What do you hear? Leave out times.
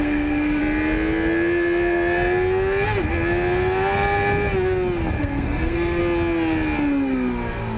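Sport motorcycle engine heard from onboard at speed, with wind rush.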